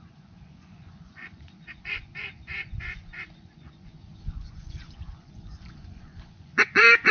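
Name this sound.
duck call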